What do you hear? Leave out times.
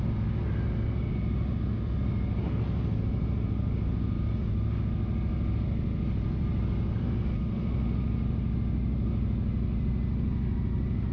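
Motorcycle engine running steadily, its pitch holding even with no revving or gear changes.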